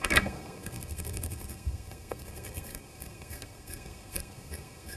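A sharp click, then a dubbing brush scratching quickly through a fly's dubbing fibres in a short run of fine strokes, followed by a few faint ticks.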